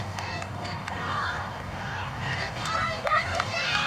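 Overlapping high-pitched shouts and calls from young players and sideline spectators during play, thickening in the second half, over a steady low hum.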